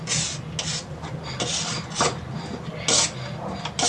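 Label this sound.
food preparation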